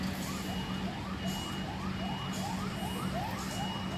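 Scania P360 tractor unit reversing, its DC11 inline-six diesel running with a steady low hum. Over it, a reversing alarm gives a high beep about every two-thirds of a second, along with a repeating rising siren-like whoop a little faster.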